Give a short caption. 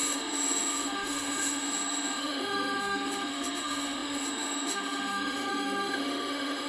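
The 130-year-old Strube lathe running, its spinning chuck and drive giving a steady whine.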